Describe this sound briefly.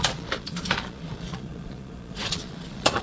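Wooden boards being handled.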